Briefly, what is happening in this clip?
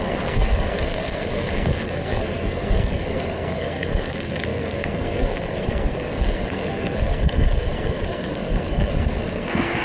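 Walleye fillets sizzling in hot oil in a nonstick frying pan on a canister gas camp stove.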